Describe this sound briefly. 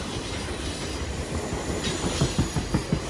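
Ringling Bros. and Barnum & Bailey circus train cars rolling past: a steady rumble of wheels on rail with faint clicks over the joints and high-pitched wheel squeal that comes and goes.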